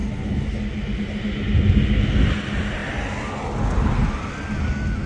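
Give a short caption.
Steady low motor hum with a rushing noise that swells and fades.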